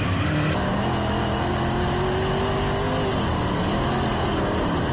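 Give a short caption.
Onboard sound of a dirt-track sprint car's V8 engine at racing speed, its pitch rising and falling over and over through the laps.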